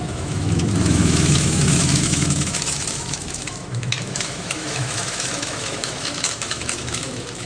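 Egg-soaked bread frying in hot fat in a nonstick pan for French toast: the sizzle swells loud about half a second in as a slice goes into the pan. It then settles into crackling and popping, and eases to a softer sizzle near the end.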